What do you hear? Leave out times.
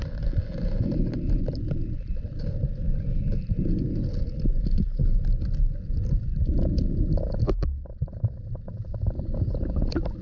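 Muffled underwater rumble of a scuba diver's gear.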